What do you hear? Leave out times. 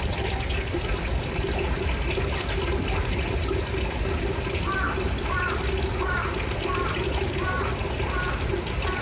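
Steady noise like running water.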